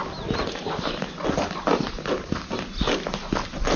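Footsteps of two people, an adult and a child, walking on a dirt and gravel lane: an uneven run of short crunching steps.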